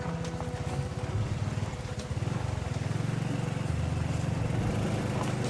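Motorcycle engine running at low speed with a rapid low putter that grows stronger about halfway through, as the bike rides over a rough, broken gravel road. Scattered short clicks and rattles come from the bike on the stones.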